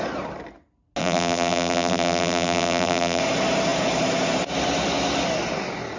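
Countertop blender motor running at full speed with a steady whine, pureeing green peppers, onion and fresh herbs with a little water. It winds down and stops about half a second in, starts again at once, and winds down near the end.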